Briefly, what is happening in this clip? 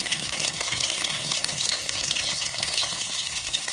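Water running steadily from the tap of a large plastic water jug into a basin, splashing as leafy greens are washed in it.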